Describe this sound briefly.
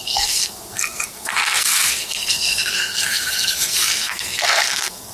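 Plastic cling film crinkling and rustling in several short bursts as a sheet of tart dough is peeled off it and wound onto a wooden rolling pin.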